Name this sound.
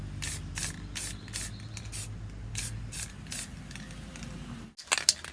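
spray paint can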